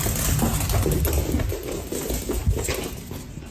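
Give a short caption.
A small dog's claws and paws clicking and tapping on a hardwood floor as it runs about.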